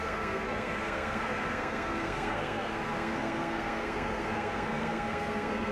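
Steady, loud machine hum with a few fixed tones that hold unchanged throughout.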